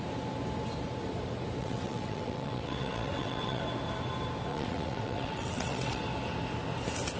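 Two short tack welds with a dual-shield flux-cored wire gun: brief crackling bursts of arc, each about half a second, the first about five and a half seconds in and the second near the end. Under them runs a steady, loud mechanical drone with a thin steady whine.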